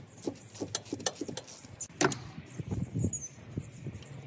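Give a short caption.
Metal parts and hand tools clinking and knocking in a car's engine bay as fittings on a turbo oil feed pipe are worked loose by hand. Irregular clicks and rattles over rustling.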